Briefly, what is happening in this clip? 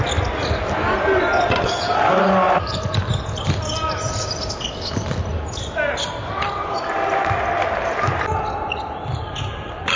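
Basketball game sound in an arena hall: a ball bouncing on the hardwood court amid general crowd noise.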